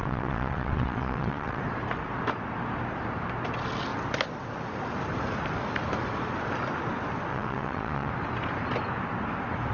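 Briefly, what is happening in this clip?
Skateboard wheels rolling on concrete, with occasional sharp clacks of the board, over a steady background of city traffic.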